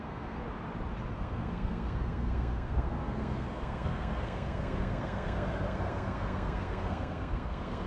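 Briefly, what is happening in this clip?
Road traffic on a wide city street: a steady rumble of car engines and tyres passing.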